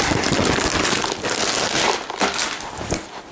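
Clear plastic packaging bag crinkling and rustling as a fleece hoodie is pulled out of it. There is one sharp tick about two and a half seconds in, and the rustling is quieter near the end.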